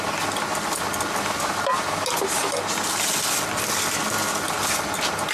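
Food-counter noise: a steady hiss with a few sharp clinks of a steel ladle against containers, about two seconds in and again near the end.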